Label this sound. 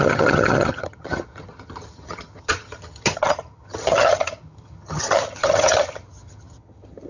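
coffee capsules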